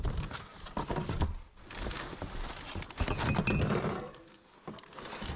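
Household items being rummaged through and lifted out of a box: a quick run of knocks and clinks with rustling, quieter toward the end.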